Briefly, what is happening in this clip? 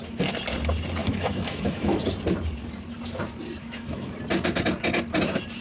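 Plastic bags of small air dryer repair-kit parts rustling and crinkling as they are handled, with small parts clicking and rattling.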